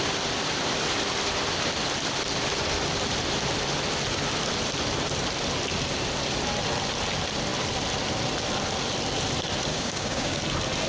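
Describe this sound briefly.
Rain in a storm, heard as a steady even hiss, with a few faint sharp ticks scattered through.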